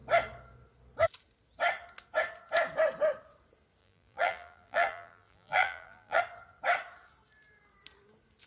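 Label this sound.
dog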